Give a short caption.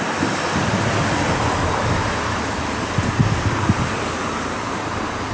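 Road traffic noise with wind buffeting the microphone, as a light box truck drives past close by.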